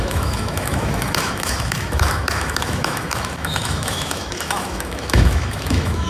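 Table tennis ball bouncing, a run of about eight light, evenly spaced clicks, three or four a second, followed a couple of seconds later by a low thud.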